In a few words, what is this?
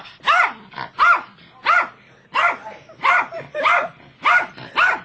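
dog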